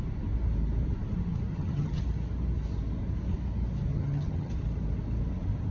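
Steady low rumble of a Mitsubishi car's engine running, heard from inside the cabin.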